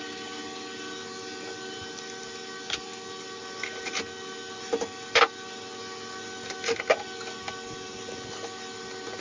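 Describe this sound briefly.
Scattered clicks and knocks of metal tools and parts being handled on a bench vise and workbench, over a steady hum.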